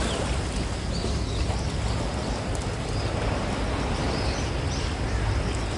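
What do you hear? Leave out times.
Steady seaside wind and surf noise, strongest in the low range, with no distinct events standing out.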